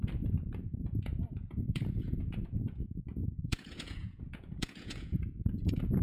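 Shotgun fired at clay targets: two sharp reports about a second apart, a little past the middle, with an earlier crack before them. Wind buffets the microphone throughout.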